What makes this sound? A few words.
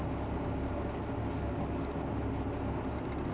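squeaky toy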